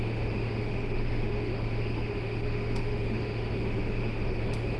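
Steady electrical hum and fan noise of equipment in the room, with two faint clicks about three seconds in and near the end.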